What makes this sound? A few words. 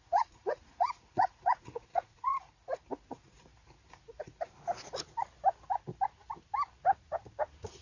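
puppy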